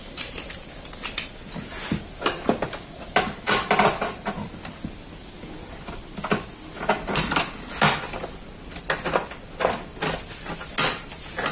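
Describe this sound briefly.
Irregular small clicks and taps of a screwdriver and loose parts against the open sheet-metal case of a satellite set-top box as its fastenings are worked loose.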